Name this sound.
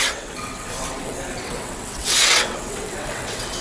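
breathing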